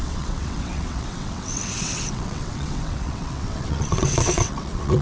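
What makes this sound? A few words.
bird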